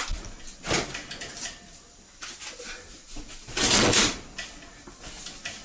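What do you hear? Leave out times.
Groceries being handled and put away.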